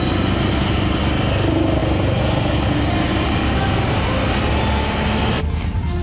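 Engine of an off-road quad running steadily with a deep rumble; the higher hiss drops away about five and a half seconds in.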